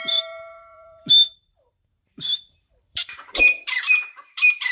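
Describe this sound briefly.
Irani teetar partridges calling.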